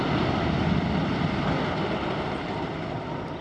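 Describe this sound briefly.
Wooden roller coaster train running along its track, a steady rumbling roar with rattle that swells and eases as the train moves along the circuit.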